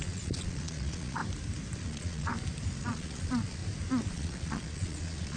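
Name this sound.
coucal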